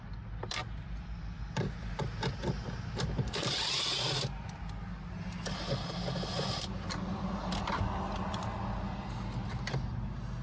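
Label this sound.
cordless drill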